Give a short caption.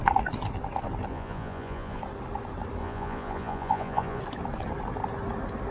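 Low road and wind rumble from riding along an asphalt road, with scattered clicks and rattles.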